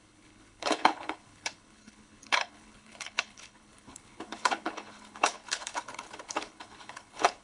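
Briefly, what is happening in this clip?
ThinkFun Circuit Maze hard plastic tiles and grid board being handled: irregular sharp clicks and taps, with a few short bursts of rattling clatter, as pieces are picked from the tray and set into the grid.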